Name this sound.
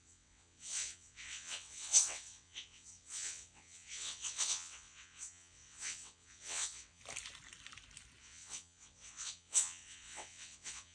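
slime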